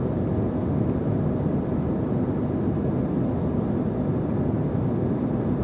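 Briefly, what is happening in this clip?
Steady engine and airflow noise inside a jet airliner's cabin in flight, an even rushing sound with a faint constant hum.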